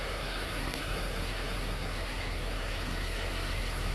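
A 2014 GMC Terrain's 3.6-litre V6 idling steadily, with a single light click about a second in.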